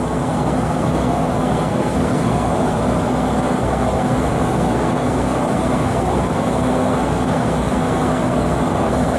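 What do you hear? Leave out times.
Steady low mechanical drone with a few held low tones, from the berthed ferry's engines and machinery, unchanging throughout.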